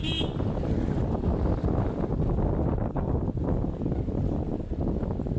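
Steady rumble of a car driving along a road, with a short vehicle horn toot at the very start.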